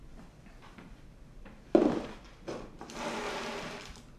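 Plastic lunchboxes put down on a kitchen countertop with a sharp knock about two seconds in and a lighter knock after it. They are then pushed across the counter with a scraping rub lasting about a second.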